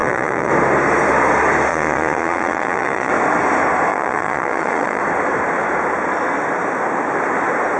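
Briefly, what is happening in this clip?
Steady hiss of road traffic.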